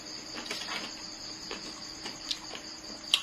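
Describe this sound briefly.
A steady chorus of crickets chirring, with irregular small clicks and smacks through it from someone eating rice noodles: chewing, and a fork and spoon clinking on a metal plate.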